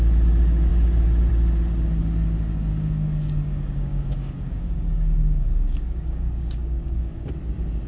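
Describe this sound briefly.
Steady road and engine rumble of a car cruising on an expressway, heard from inside the car, with a low engine hum that drifts up and down in pitch.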